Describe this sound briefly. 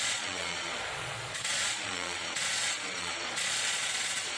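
Two-stroke Yamaha F1ZR motorcycle engine through an aftermarket racing exhaust, its throttle blipped over and over.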